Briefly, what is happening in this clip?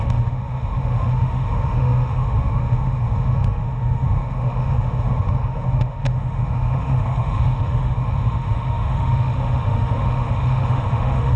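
Wind buffeting an action camera's microphone during a fast bicycle descent, a steady low rush, with the tyres' hum on the asphalt and a few faint ticks.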